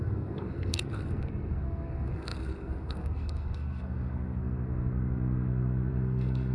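Ultralight spinning reel being cranked to retrieve a jig, with crunchy handling noise and a few light clicks. About three and a half seconds in, a steady low hum joins and holds.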